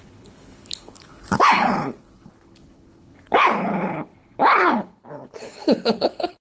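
Pomeranian giving three loud, growly barks with falling pitch, then a quick run of shorter sounds near the end. She is warning her owner off the chew stick he pretends to take: guarding her treat.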